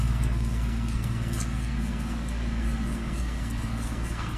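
A steady low mechanical hum from a running motor.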